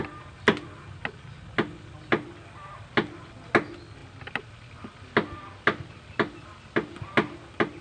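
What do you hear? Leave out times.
Rhythmic chopping.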